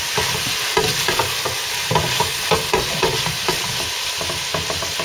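Sliced bell peppers and onions sizzling steadily as they fry in olive oil and butter in a metal pot, while a spatula stirs them, with frequent irregular scraping clicks against the pot.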